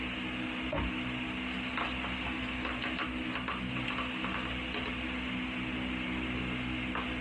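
Light clicks and taps of a spoon stirring shaving powder and water in a small mixing bowl, after one sharper knock about half a second in, over a steady low hum.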